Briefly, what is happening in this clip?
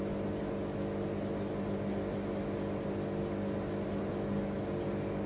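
Steady low hum over an even hiss.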